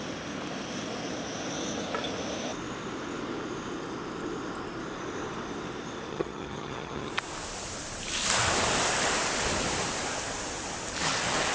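Small waves washing onto a shallow sandy beach, with wind on the microphone, coming in loud about two-thirds of the way through; before that a quieter steady hiss with a couple of faint clicks.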